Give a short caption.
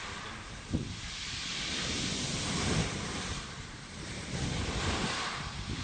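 Surf breaking and washing up a pebble beach.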